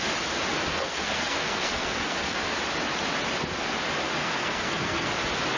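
Heavy rain and strong storm wind making a steady, loud rushing, with wind buffeting the microphone. A brief tap about three and a half seconds in.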